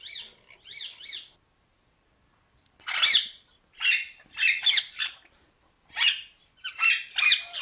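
Caged parakeets calling: a quick run of chirps, a short pause, then about six loud, harsh squawks.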